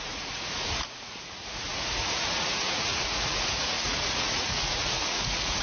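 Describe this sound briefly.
Heavy hurricane rain pouring onto wet pavement and trees as a loud, steady hiss.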